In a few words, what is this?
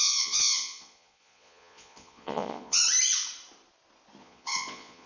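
dog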